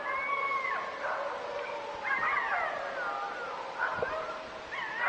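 A pack of wild dogs howling in chorus, several long, wavering howls overlapping and rising and falling in pitch, faint with distance.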